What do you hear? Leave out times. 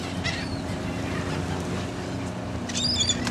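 Seabirds (gulls) calling a few times in short arched cries.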